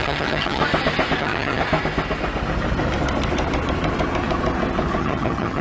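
John Goodison steam traction engine running on the belt, its exhaust chuffing in an even beat of about four a second. About two seconds in the beat gives way to a more even running sound.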